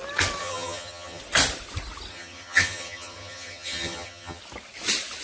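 A cat meows once near the start, a short call that drops in pitch at the end. Footsteps crunch on dry leaves and twigs about every second.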